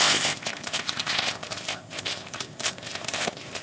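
Pack wrapper of a hockey trading-card pack torn open, with a loud rip at the start, then crinkled and rustled as the cards are pulled out, tailing off near the end.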